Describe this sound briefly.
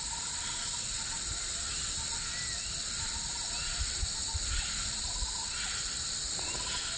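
A tropical insect chorus.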